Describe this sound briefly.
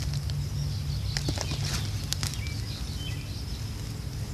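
Gloved hand digging and raking through loose potting soil, a rustling and scraping with a few sharper scratches.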